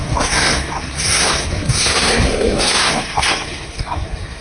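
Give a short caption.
Push broom sweeping dry fallen leaves over bare dirt.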